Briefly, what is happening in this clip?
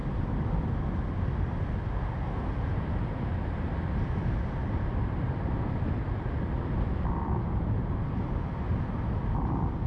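Steady road noise from a moving vehicle, mostly a low rumble, with a few short higher blips coming and going.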